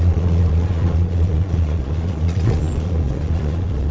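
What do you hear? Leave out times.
Diesel engine of a Z4p narrow-gauge locomotive running steadily under way, a loud low rumble heard from inside the cab.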